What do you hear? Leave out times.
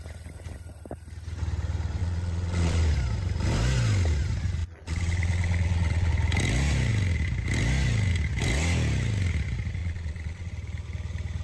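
2015 Triumph Bonneville's 865 cc air-cooled parallel-twin running at idle through its chrome exhaust.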